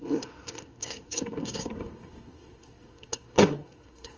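Steel main bearing race being worked in and out of a tight roller bearing in a Harley-Davidson Milwaukee-Eight crankcase: small metal clicks and scrapes, then two sharper metal knocks about a second apart near the end. The races are oversized for a zero-clearance fit, where they are meant to be loose.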